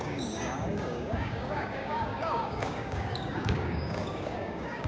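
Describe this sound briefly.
Basketball game sounds in a gym: a basketball bouncing on the hardwood floor in repeated thumps, with players' and spectators' voices throughout and short squeaks.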